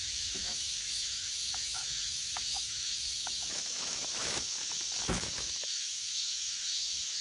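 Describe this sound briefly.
A chorus of cicadas, a steady high buzz throughout.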